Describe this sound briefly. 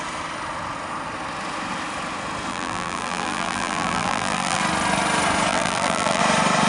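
Large radio-controlled Bell 206B-3 JetRanger scale helicopter in flight, its model gas turbine whining steadily under the rotor's sound.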